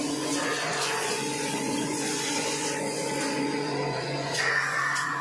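V-fold facial tissue making machine line running: a steady motor hum with mechanical whirring and clatter, and a brief louder hiss near the end.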